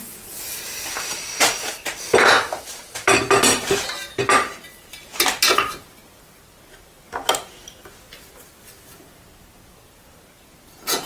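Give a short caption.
Workshop handling noise: irregular clusters of metallic clinks, knocks and scrapes as tools and wood pieces are picked up and set down on a workbench.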